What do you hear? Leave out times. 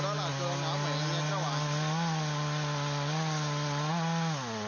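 Two-stroke GZ4350 chainsaw cutting into the trunk of a very hard cây cầy (wild almond) tree, its engine pitch dipping and recovering over and over as the chain bites.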